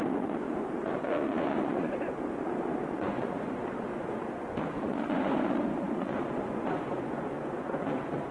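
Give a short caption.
Aerial firework shells bursting in rapid, overlapping succession as a near-continuous barrage.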